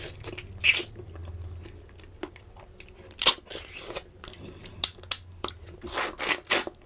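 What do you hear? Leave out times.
A person biting into and chewing fried fish, with crunching, in short irregular bursts.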